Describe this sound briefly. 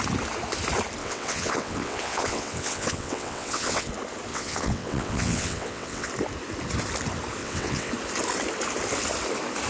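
Shallow river running over rocks, with footsteps wading and splashing through ankle-deep water.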